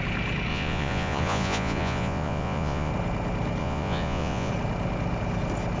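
An engine running steadily, with a few sharp clicks about one to one and a half seconds in.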